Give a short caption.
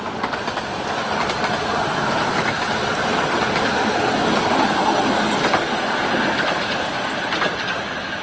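Steam locomotive whistles on a 15-inch gauge steam train.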